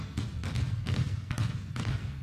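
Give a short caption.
Basketballs dribbled hard and fast on a hardwood gym floor.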